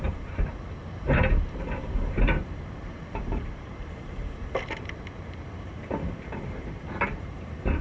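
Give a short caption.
Underwater, a Dungeness crab's legs and claws click and tap irregularly on a wire crab trap as it moves about inside, heard through a GoPro housing fixed to the trap.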